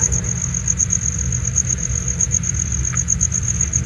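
A cricket chirping faintly and steadily: a high, even pulsing call of about seven beats a second.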